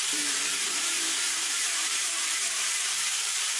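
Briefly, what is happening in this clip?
Handheld angle grinder with a sanding disc running steadily against a curved block of wood, a continuous abrasive hiss over the motor's whine, whose pitch wavers up and down.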